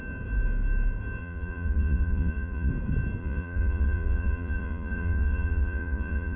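Railroad crossing warning bell ringing steadily, with a low, uneven rumble underneath.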